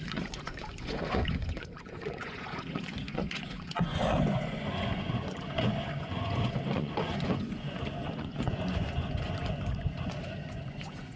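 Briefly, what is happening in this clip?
Seawater splashing and sloshing as a plastic-screen bubo fish trap is hauled up alongside an outrigger boat, with scattered knocks against the hull and rigging.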